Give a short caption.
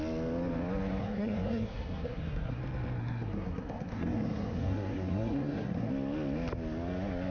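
Husqvarna TX 300 two-stroke enduro dirt bike engine under a rider's throttle on a trail, its revs rising and falling over and over as the rider opens and closes the throttle.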